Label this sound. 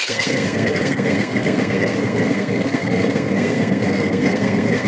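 car engine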